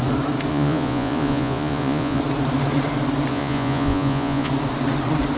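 A swarm of honeybees buzzing in a steady, even drone, stirred up as their wild hive is opened for its honey.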